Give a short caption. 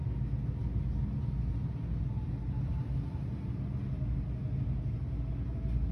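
Steady low rumble and hum of an aquarium hall's background ambience, with faint fragments of distant voices now and then.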